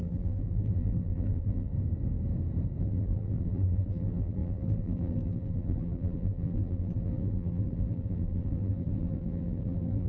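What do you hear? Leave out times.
Jet airliner cabin noise during the climb after takeoff: a loud, steady rumble of engines and rushing air, with a steady hum running through it.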